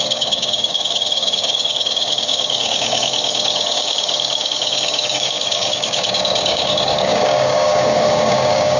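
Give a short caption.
A milling machine runs as an end mill takes a decent cut on a brass rod held in a hex collet block, machining a flat of a hex.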